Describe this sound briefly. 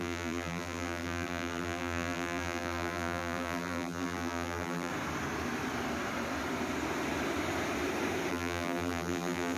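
Rebuilt Cummins QSL 8.9 six-cylinder diesel driving a crane's generator set, running steadily at about 1750 rpm under load during its test after overhaul, swelling a little now and then as the load changes.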